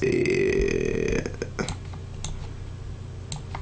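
A short, low vocal sound lasting about a second and a half, then a few faint separate clicks.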